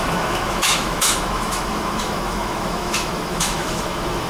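Stockholm metro train running, a steady rumble with a few sharp clicks: two loud ones about a second in and two fainter ones past the middle.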